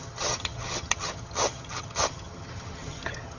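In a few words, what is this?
spray can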